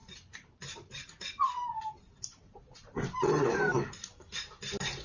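Chopsticks and utensils clicking against plates and bowls while eating, with short wordless vocal sounds: a brief falling note about one and a half seconds in and a hummed voice sound a little past halfway.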